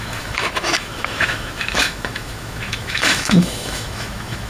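Light handling noise: a few scattered clicks and crinkles, the strongest a little after three seconds in.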